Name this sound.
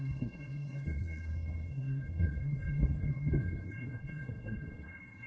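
crossing bell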